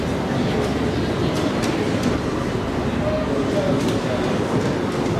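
ITK elevator car running in its shaft: a steady rumble and rattle with a few faint clicks, in an elevator the rider says seems to have some troubles.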